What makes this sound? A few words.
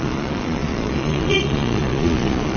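road traffic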